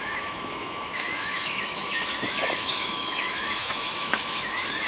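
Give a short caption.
Tropical rainforest ambience: insects droning steadily.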